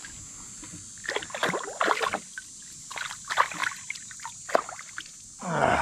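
Water splashing and knocks against a small fishing boat as a hooked crappie is brought aboard. The sound comes as a series of short irregular splashes and clicks, with a louder rushing splash near the end.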